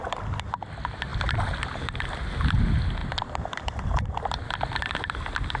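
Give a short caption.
Kayak being paddled down fast floodwater in the rain: paddle strokes and water splashing over a low rumble, with many irregular sharp ticks of raindrops striking the camera.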